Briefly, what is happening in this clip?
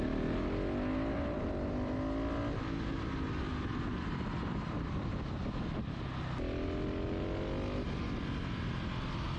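KTM 690 SMC R's single-cylinder engine through a full LeoVince exhaust, under way on a winding road. The engine note climbs as the throttle opens and drops away again, over and over, over a steady rush of wind.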